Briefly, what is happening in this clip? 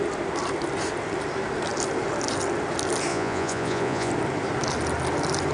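Close-miked eating by hand: fingers mixing rice with curry on a steel plate, and wet chewing, giving many small clicks and smacks over a steady low hum.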